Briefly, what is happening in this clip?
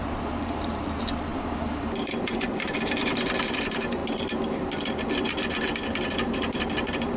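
Quick metallic clicking and rattling of a hand wrench tightening nuts and bolts on a steel power-tower frame.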